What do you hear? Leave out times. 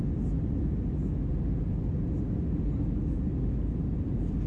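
Steady cabin noise of an Airbus A320 in flight, heard from a window seat by the wing: an even, deep rumble of the jet engines and rushing air.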